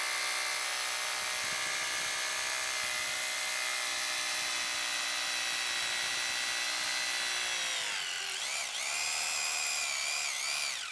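Teeno SDS Plus rotary hammer drill boring a 6 mm hole into concrete in hammer-drill mode: a steady motor whine whose pitch sags about two-thirds of the way through and then wavers as the bit takes the load. The motor stops about a second before the end.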